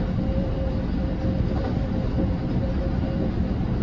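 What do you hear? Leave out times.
Kintetsu electric train running along the line, heard from inside the front car behind the cab: a steady rumble of wheels on rail with a constant hum held at one pitch above it.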